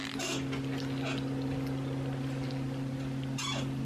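A steady low hum holding one pitch, like a motor running, with a few brief crackles over it.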